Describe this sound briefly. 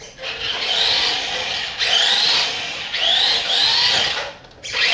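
LaTrax 1/18-scale electric RC car's motor and gear drive whining in repeated throttle bursts, the pitch rising and falling as it speeds up and slows.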